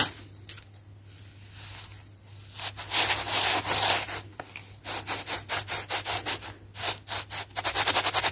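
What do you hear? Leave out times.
Kinetic sand being pressed and scraped by hand around a plastic crab-shaped sand mold.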